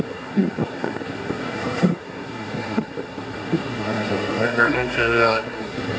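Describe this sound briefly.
Inside a car driving slowly along a town street.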